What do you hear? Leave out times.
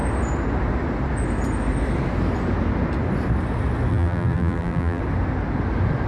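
City road traffic: a steady wash of passing cars with engines humming.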